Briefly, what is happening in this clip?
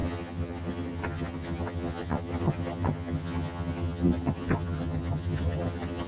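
Light rain falling: faint, scattered ticks of drops.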